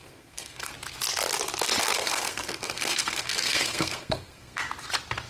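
Plastic shrink wrap being torn and crinkled off a DVD case: a run of irregular crackles and rustles.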